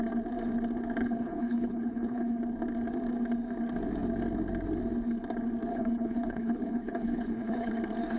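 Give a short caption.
Steady muffled rumble of a bicycle ride heard through an SJ4000 action camera on the bike.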